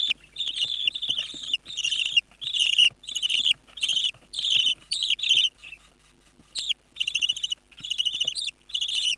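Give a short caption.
Budgerigar chicks in the nest box begging to be fed.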